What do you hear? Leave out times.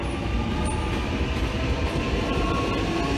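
Electric suburban train pulling away, its traction motors whining in several tones that rise in pitch as it gathers speed, over a steady rumble of wheels on rail. There is some clicking of wheels over the points.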